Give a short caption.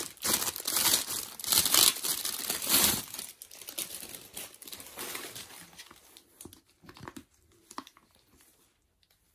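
Clear plastic packaging bags crinkling and rustling as they are handled and pulled open, with sharp tearing crackles.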